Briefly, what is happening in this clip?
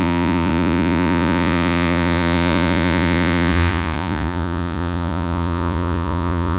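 Honda BF50 four-stroke three-cylinder outboard running in a test tub after a water pump replacement. It holds a steady raised speed.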